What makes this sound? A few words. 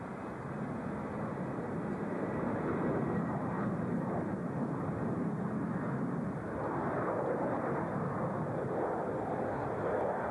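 jet airliner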